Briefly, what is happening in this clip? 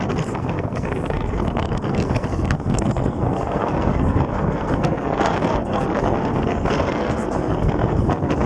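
Wind rushing over the microphone from a vehicle driving along a paved mountain road, a steady rumble of road and engine noise underneath.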